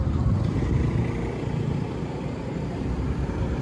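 Road traffic going by: a low, steady engine rumble, a little louder in the first second or so.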